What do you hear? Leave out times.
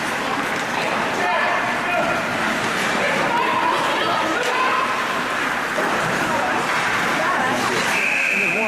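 Spectators' voices chattering in an ice rink.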